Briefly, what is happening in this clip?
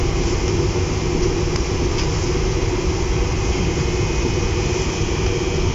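Steady running noise of a TER regional train heard from inside the passenger carriage while it travels, a low even noise with no breaks.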